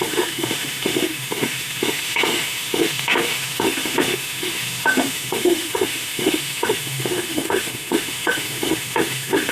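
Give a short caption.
A spatula stirring soaked rice as it fries with browned sugar in a metal pot.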